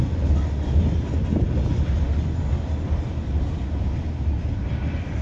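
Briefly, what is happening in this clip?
Norfolk Southern mixed freight train's tank cars and gondolas rolling past: a steady low rumble of steel wheels on rail.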